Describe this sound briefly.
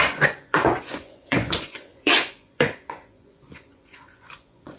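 Plastic spoon stirring catfish pieces through a thick, wet seasoning paste in a plastic bowl: irregular short strokes of mixing and scraping with brief pauses.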